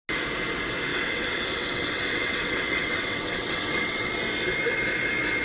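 Handheld hair dryer starting suddenly and then blowing steadily, a loud even rush of air with a steady motor whine.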